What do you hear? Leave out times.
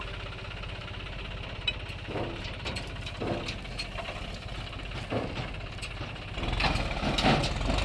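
John Deere 5310 three-cylinder diesel tractor engine idling steadily.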